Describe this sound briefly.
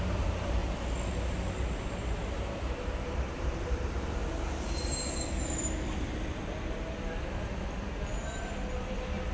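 Heavy highway traffic: trucks and buses passing close by, with a steady low rumble of diesel engines and tyre noise.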